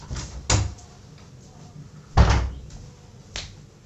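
Wooden room door being closed and latched by hand: a few sharp clicks and knocks, then a heavier thump about two and a half seconds in, the loudest sound, and a lighter knock near the end.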